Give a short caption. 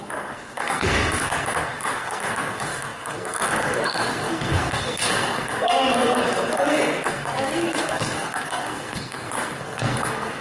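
Table tennis ball clicking off the table and the bats in a rally, the sharp taps echoing in a large hall. Voices come in between.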